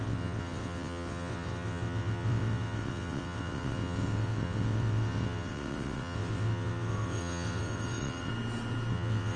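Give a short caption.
Inside the cabin of a Fukui Railway 770-series tram as it creeps into the terminus platform.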